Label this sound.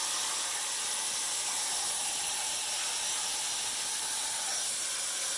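plasma cutter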